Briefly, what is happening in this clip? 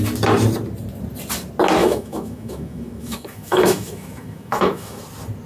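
Small wooden strips being set down and shifted on a wooden workbench.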